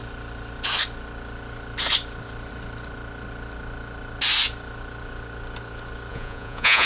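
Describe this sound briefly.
Compressed air hissing as it is blown through a carburetor's passages to clear out dirt. It comes in a run of short blasts.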